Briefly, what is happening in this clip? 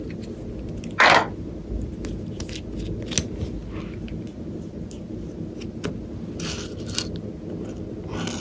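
Small plastic containers being handled over a glass bowl of slime, with sequins and foam beads shaken out of a plastic box: a scattered series of short crackles, clicks and rattles, a few of them sharply louder, over a steady low hum.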